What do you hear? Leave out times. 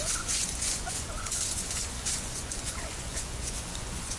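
Wild turkeys moving through dry leaf litter.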